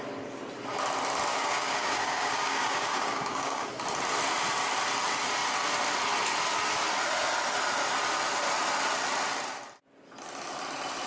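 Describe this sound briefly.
Small electric motors driving the arm of a 3D-printed RC scale excavator, buzzing and whirring as the boom, arm and bucket move. The whirring stops and starts, with short pauses a few times.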